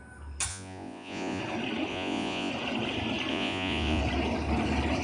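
Induction hardening machine working a small shaft: a sharp hiss about half a second in, then water rushing steadily through the machine as the shaft heats red in the copper coil.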